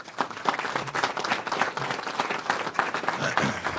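Audience applauding, dense clapping that breaks out right at the start and keeps going steadily.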